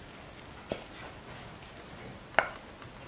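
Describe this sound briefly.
Thick banana bread batter scraped from a bowl into a parchment-lined loaf tin with a spatula: scattered clicks and knocks of the spatula against the bowl and tin, with crinkling of the baking parchment.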